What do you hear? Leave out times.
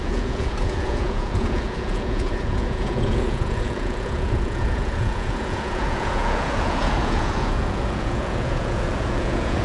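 Cycling heard through a GoPro's microphone: steady wind rumble and road noise.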